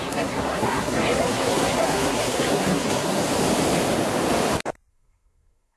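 Strong sea wind buffeting the camera microphone: a loud, steady rumble and hiss. It cuts off abruptly about four and a half seconds in, leaving only faint low sound.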